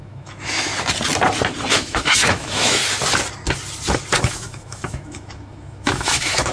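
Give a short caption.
Large printed paper instruction sheet rustling and crinkling as it is handled and moved, in several bursts.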